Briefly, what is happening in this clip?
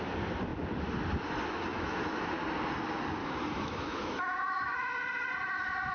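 Ambulance driving off with a rough rush of engine and wind noise.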